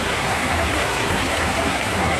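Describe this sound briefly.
Heavy rain falling steadily, a dense even hiss.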